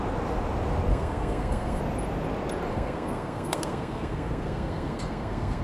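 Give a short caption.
City street ambience heard from a moving bicycle: a steady rumble of traffic and road noise, with a few faint clicks and a brief run of faint high chirps.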